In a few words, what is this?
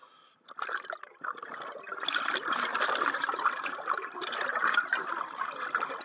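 scuba bubbles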